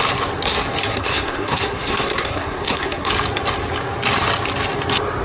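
Hard sea-snail shells clattering against one another in the cooking pot as they are stirred, a rapid irregular rattle that stops about four and a half seconds in.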